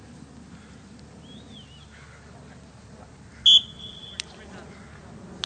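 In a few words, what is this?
whistle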